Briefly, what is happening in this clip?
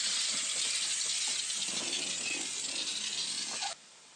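Hunslet quarry saddle tank steam locomotive hissing loudly as steam blows out beside its cylinders, with some light knocks underneath.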